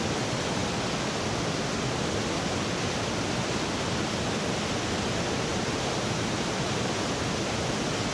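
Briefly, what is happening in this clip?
Steady rushing of a waterfall pouring into a pool, an even hiss that holds without change.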